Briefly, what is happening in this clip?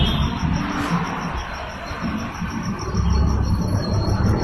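An insect chirping steadily in a high, rapid, even pulse over a low background rumble.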